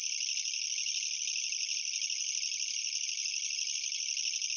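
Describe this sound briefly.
Male Mecopoda niponensis katydid (철써기) singing: a continuous, dense, high-pitched rattling trill that holds at an even level without a break.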